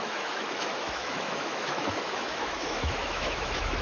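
Shallow river water running over rocks, a steady rushing, with a low rumble building near the end.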